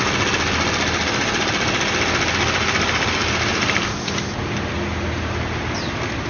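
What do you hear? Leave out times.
Keestar LoopSEW65 automatic big-bag loop sewing machine running at speed, stitching a woven polypropylene lift loop onto bag fabric, over a steady low factory-machinery hum.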